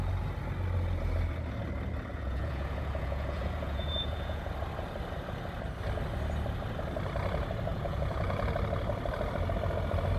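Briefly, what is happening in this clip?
Diesel engine of a 2001 International 4900 service truck running as the truck drives slowly, its low note rising and falling with the throttle.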